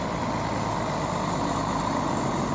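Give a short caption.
Diesel bus engines running as buses move through a busy bus station, with traffic noise.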